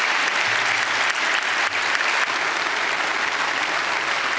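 A large assembly of parliamentarians giving a standing ovation: dense, steady applause from many hands.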